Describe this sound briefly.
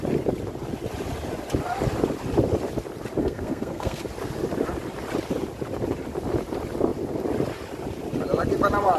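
Wind buffeting the microphone over open sea, with water washing and splashing against the hull and outriggers of a small outrigger fishing boat.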